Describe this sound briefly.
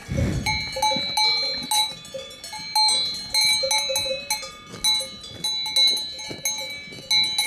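Cowbells on grazing cattle clanking irregularly, each strike ringing briefly.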